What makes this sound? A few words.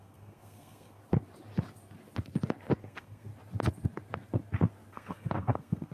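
microphone handling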